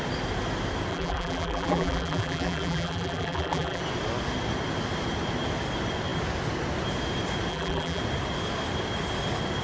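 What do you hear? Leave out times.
Heavy wrecker's diesel engine running steadily under load while its boom winches pull an overturned garbage truck upright, with a steady high whine throughout.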